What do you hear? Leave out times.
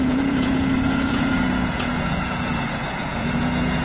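Hitachi EH1100 rigid dump truck's diesel engine running under load as it manoeuvres on the fill.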